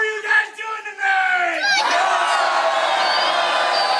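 A long shouted call from one voice, its pitch sliding down, then about two seconds in a large crowd of scouts answers with a loud, sustained yell together.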